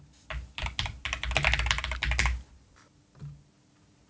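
Typing on a computer keyboard: a quick run of keystrokes lasting about two seconds, then quiet apart from one faint sound near the end.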